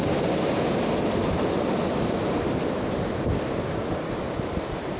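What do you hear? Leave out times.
Heavy Pacific Ocean surf: large waves breaking and washing up the beach, the surf noise swelling and easing several times as the waves come in.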